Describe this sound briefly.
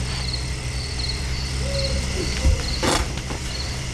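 Crickets chirping at night in evenly repeated short chirps over a steady low hum.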